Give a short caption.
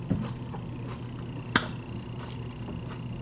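Close-up chewing of crisp salad lettuce.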